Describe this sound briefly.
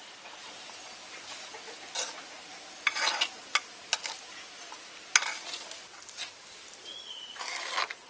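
Bird calls in the background, of the kind made by domestic chickens.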